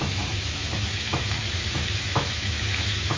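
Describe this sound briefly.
Coated chicken pieces shallow-frying in hot oil in a frying pan: a steady sizzle with scattered sharp pops.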